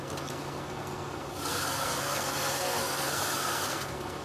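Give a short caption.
Tigercat 234B knuckleboom loader's diesel engine running steadily while its grapple pulls a bundle of pine stems through a pull-through delimber: two long stretches of scraping and crackling as limbs are stripped off.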